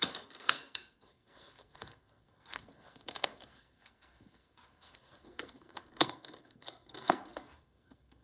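Brass latches on a hardshell guitar case being flipped open one after another: a series of sharp metallic clicks and snaps spaced about a second or so apart.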